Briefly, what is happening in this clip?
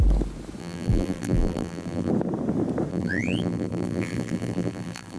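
Edited dramatic soundtrack.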